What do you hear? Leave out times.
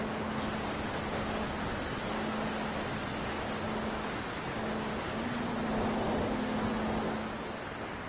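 Onboard sound of a Mako FPV flying wing in flight: loud wind rush over the airframe with the electric motor and propeller whining, the pitch wavering with throttle.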